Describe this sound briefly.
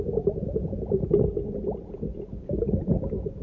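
Aquarium water bubbling and gurgling continuously, low in pitch and unsteady, with a constant fine crackle of bubbles.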